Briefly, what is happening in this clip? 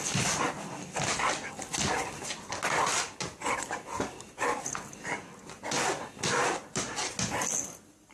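Basset hound playing with a small plastic spinning top on a hard floor: a busy run of nail clicks, scrabbles and knocks as she paws at it and shakes her head.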